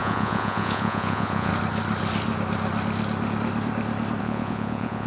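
Vehicle engine running steadily at cruising speed, a low even hum mixed with tyre and road noise.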